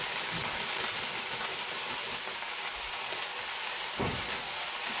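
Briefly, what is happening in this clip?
Bok choy and broccoli sizzling in hot olive oil in a sauté pan: a steady frying hiss with faint crackles.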